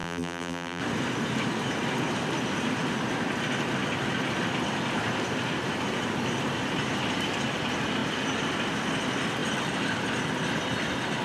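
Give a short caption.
Ribbon rail train rolling past.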